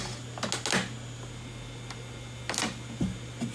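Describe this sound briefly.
Scattered plastic clicks and knocks from handling a Jura Impressa C5 coffee machine: the drip tray is handled, the front panel flap opened and its buttons pressed to start the cleaning program.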